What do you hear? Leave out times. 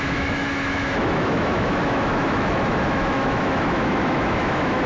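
Brushless electric motor and 6x5 pusher propeller of an AXN foam RC plane in flight, a whine made of several tones that drift up and down in pitch with the throttle, under loud wind rush on the onboard keychain camera's microphone.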